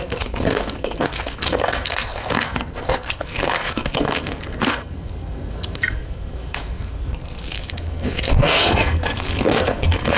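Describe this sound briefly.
Close-miked mouth eating sounds from chewing baby octopus in spicy red sauce: a continuous run of short sticky clicks and smacks.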